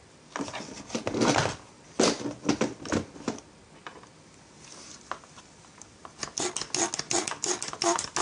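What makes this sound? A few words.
hand pump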